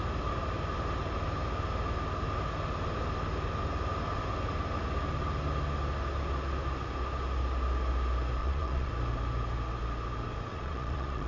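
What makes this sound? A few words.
airplane engine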